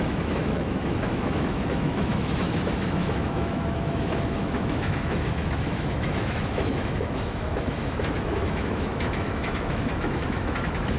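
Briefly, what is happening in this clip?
Freight cars of a mixed train rolling past on curved track: a steady rumble of steel wheels on rail, with irregular clicking of wheels over the rails.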